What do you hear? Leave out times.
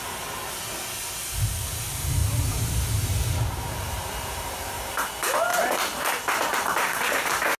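A steady hiss.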